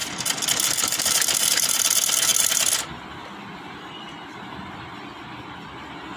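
Sewing machine running steadily, stitching lace down onto fabric. A louder, hissier stretch runs from just after the start to about halfway through, then the machine settles back to its steady run.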